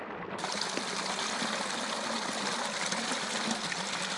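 Water draining out of a flooded rice paddy, pouring in thin streams over the terrace edge. It starts muffled, then about half a second in brightens into a steady rush of splashing water.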